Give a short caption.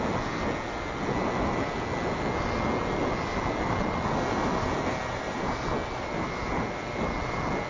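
Robbe Cessna Cardinal radio-control model airplane's motor and propeller whining in flight, heard from the onboard camera with heavy wind rushing over the microphone. The whine holds a steady high pitch.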